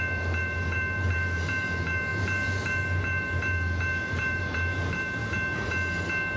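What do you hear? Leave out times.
Double-stack intermodal container train's well cars rolling steadily past, a continuous low rumble with a constant high-pitched ringing tone held on top.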